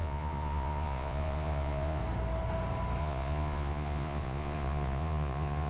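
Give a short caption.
DAF truck driving at road speed, heard from inside the cab: a steady diesel engine drone with tyre and road noise, and a thin tone that slowly drifts up and down in pitch.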